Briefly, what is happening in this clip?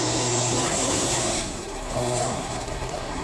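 Automatic car wash spraying water over a car, heard from inside the cabin as a steady hiss over a low machine hum.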